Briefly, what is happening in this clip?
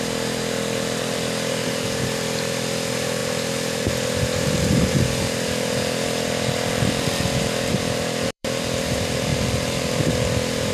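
Small boat engine driving a water pump, running steadily at a constant speed.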